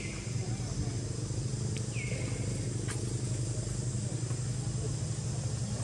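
Three short, high-pitched squeaks from a young macaque, each sliding down in pitch and then levelling off. The first comes right at the start, the second about one and a half seconds in and the third near the end. A steady low hum runs under them.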